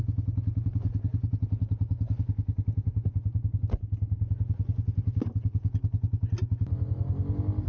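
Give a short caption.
Off-road utility vehicle engine running with a steady low throb, with a few sharp knocks.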